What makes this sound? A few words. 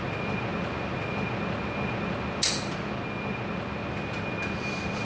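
hum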